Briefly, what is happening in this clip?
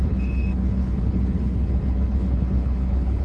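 Heavy drill rig's engine running steadily, heard from inside the operator's cab.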